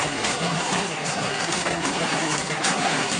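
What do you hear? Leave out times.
Thread book-sewing machine running, a steady, fast mechanical clatter of many small clicks.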